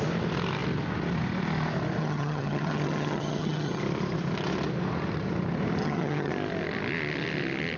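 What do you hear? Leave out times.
Dirt-bike engines running hard on the race track, their pitch rising and falling as the riders rev through the course.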